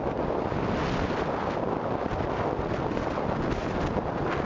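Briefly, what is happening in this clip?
Wind rushing over the microphone of an electric bike moving at speed: a loud, steady rush broken by several brief gusts. No motor whine stands out.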